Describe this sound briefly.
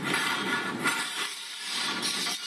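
Loud rough scraping and rustling with a few knocks, swelling and dipping unevenly, as a thin aluminium channel-letter strip is handled and slid over the metal table of a laser welding machine's fixture.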